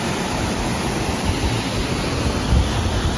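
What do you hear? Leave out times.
Temesi Waterfall's falling water making a loud, steady rush.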